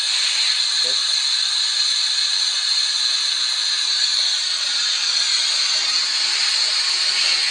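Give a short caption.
Steady, loud hiss of compressed air with a high whistling edge, from an air-driven waste-oil extractor sucking oil out of a truck engine.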